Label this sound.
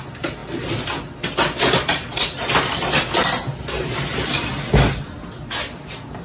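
handling sounds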